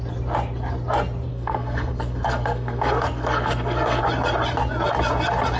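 Metal spoon stirring cornstarch-and-water paint in a metal muffin tin cup, scraping against the bottom: a few separate strokes at first, then faster continuous stirring from about halfway. The cornstarch is being mixed until it dissolves into a liquid paint.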